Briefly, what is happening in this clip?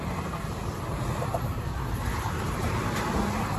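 Car driving at highway speed, heard from inside the vehicle: steady tyre and road noise on concrete pavement over a low engine rumble.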